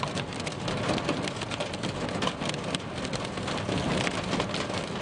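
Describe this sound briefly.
Torrential rain pelting a vehicle, heard from inside it as a dense, steady downpour full of individual drop impacts.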